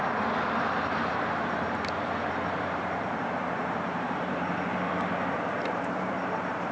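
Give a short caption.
A steady distant engine drone that slowly fades away.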